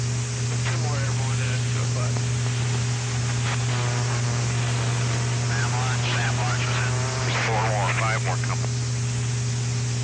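Wartime B-52 cockpit recording: a loud, steady low hum and hiss from the intercom and radio. Faint, garbled radio voice calls come through it several times, among them a Navy "Red Crown" controller warning of a SAM launch.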